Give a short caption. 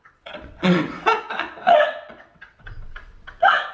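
Laughter in repeated bursts.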